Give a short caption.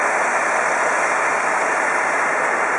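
Distant fire engines idling, heard as a steady, even noise with no distinct engine note.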